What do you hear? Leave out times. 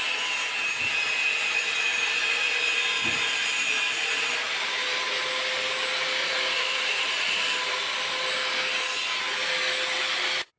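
Handheld electric angle grinder cutting through a metal pipe with a cut-off disc: a steady, loud grinding with a constant motor whine.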